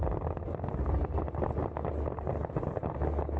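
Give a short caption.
Fireworks display bursting and crackling, with wind buffeting the microphone and crowd voices underneath.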